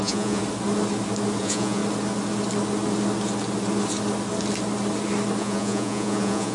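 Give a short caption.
A steady low hum made of several held tones, with a few faint light clicks as small craft pieces are handled.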